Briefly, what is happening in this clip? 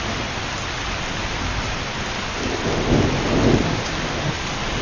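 Steady rain falling.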